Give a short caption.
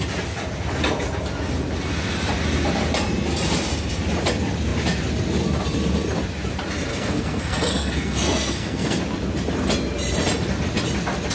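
Freight cars rolling past close by: a steady rumble of steel wheels on rail, with clicks as wheels cross rail joints.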